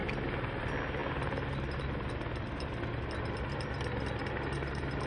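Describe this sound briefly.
A helicopter flying, its rotor chopping steadily over a low engine hum.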